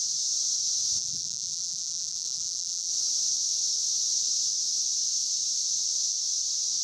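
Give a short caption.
Dense chorus of periodical cicadas: a loud, steady, high-pitched whine with no breaks, with a much fainter lower steady drone beneath it.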